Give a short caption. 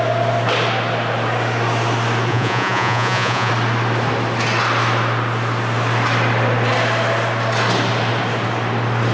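Ice hockey play on a rink: sharp clacks of sticks on the puck and ice, skate blades scraping, and knocks of the puck and players against the boards, scattered irregularly over a steady low hum.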